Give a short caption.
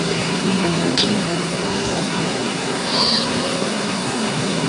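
Distant tractor engine running steadily as it pulls a disc harrow, a low drone with a few steady tones.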